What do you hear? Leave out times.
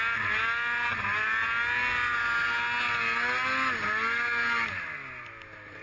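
Snowmobile engine revving high under load in deep powder, its pitch dipping and picking back up several times.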